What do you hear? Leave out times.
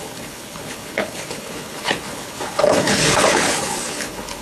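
Mostly near silence, with faint handling noises from a Hikvision network video recorder's metal case being turned in the hands.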